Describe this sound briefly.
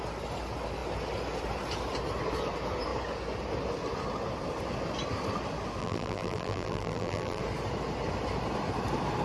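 Loaded sugarcane bins of a narrow-gauge cane train rolling past in a long rake: a steady rumble and clatter of steel wheels on rail. It swells louder a few times.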